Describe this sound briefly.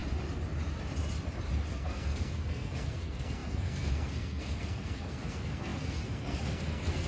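A freight train of empty open wagons rolling past behind a pair of Soviet-built diesel shunting locomotives (TEM2 and 15D). The low diesel engine rumble runs throughout under steady clickety-clack of wagon wheels over the rail joints.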